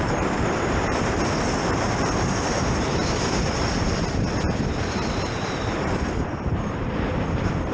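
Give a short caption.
Steady rushing of a snowboard sliding and carving over snow, mixed with wind buffeting the action camera's microphone during a fast descent.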